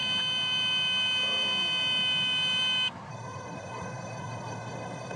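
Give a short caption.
Cessna 170A stall warning horn sounding a steady buzzing tone, a sign that the wing is near the stall.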